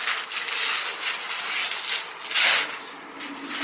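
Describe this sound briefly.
Rustling and handling noise from plastic-bagged clothing being moved.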